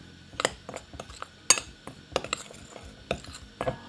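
Metal spoon stirring a dry mix in a glass mixing bowl: irregular clinks and scrapes of the spoon against the glass, with a few sharper knocks scattered through.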